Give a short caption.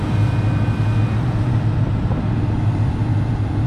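Komatsu PC300-8M0 hydraulic excavator's diesel engine running steadily with a low, even hum.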